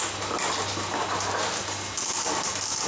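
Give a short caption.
Hand screwdriver working a wood screw into a model plane's motor mount, with scattered light clicks and scratches of handling.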